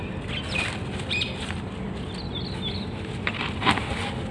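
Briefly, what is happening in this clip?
Leaves and thin stems of a potted shrub rustling as it is handled.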